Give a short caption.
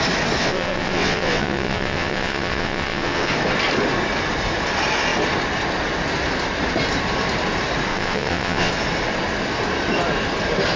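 Freight train of tank wagons rolling past close by: a steady rumble of steel wheels on rail.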